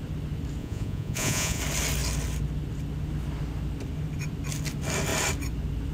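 Two short bursts of scraping and rubbing, about half a second in and again near the end, as a bisque-fired ceramic palette is shifted about on the table and worked with a glaze brush.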